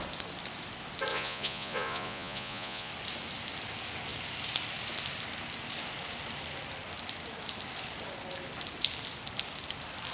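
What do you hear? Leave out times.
Heavy rain pouring onto paved ground, a dense steady hiss.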